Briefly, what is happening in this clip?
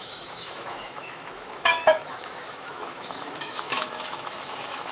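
Chickpeas in a thick tomato-onion masala gravy sizzling in a non-stick pan as they cook, with a spatula stirring and knocking against the pan a few times.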